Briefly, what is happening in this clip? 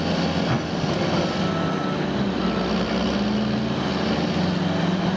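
Heavy diesel engines of a Caterpillar D6R crawler dozer bogged in mud and an excavator working beside it, running steadily with the engine note rising and falling several times. A few short high beeps of a backup alarm sound now and then.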